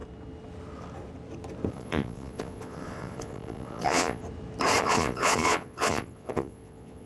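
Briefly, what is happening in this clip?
Cordless drill driving a screw through a wooden clamp block into a wooden upright in short bursts.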